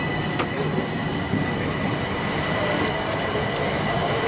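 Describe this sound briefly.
Class 377 Electrostar electric multiple unit pulling away along the platform, with a steady high whine and wheel and rail rumble.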